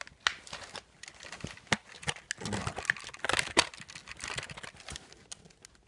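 Toy packaging wrap being handled and crinkled, an irregular run of crackles and sharper snaps, busiest around the middle.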